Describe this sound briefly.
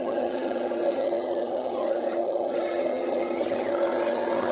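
Radio-controlled model Kobelco hydraulic excavator running its pump motor with a steady whine while the bucket digs.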